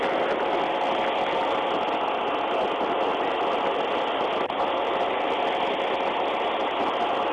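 Steady engine idling hum with faint steady tones, heard through a police dashcam's microphone.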